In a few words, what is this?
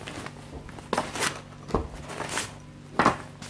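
zipper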